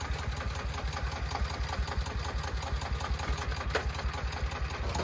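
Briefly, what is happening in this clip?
Single-cylinder diesel engine of a công nông three-wheeled farm truck chugging with a rapid, even beat. It is working under load, hauling a bed heaped with soil over mud.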